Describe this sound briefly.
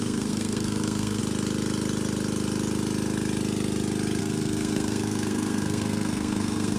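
Small engine running steadily at a constant speed: a fast, even chugging over a deep hum.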